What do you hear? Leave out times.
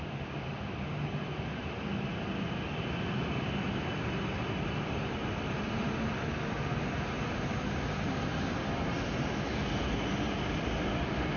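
E7 series Shinkansen pulling out of the station: steady rumble of the cars rolling past, with a rising whine from the traction motors as the train accelerates.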